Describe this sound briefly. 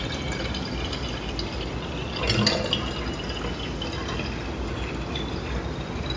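Water poured in a thin stream from a plastic jug into the copper water reservoir of a Belgian balance syphon coffee maker, faint, its tone rising slowly as the reservoir fills.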